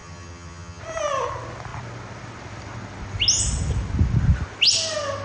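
Baby macaque monkeys squealing: a short falling whimper about half a second in, then two sharp, high squeals that rise steeply in pitch, the second and loudest about four and a half seconds in, each trailing off into a lower whine.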